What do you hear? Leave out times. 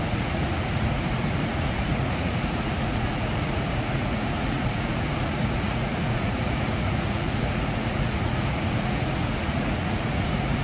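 Rushing water of a rocky stream pouring over boulders in rapids: a steady, unbroken rush.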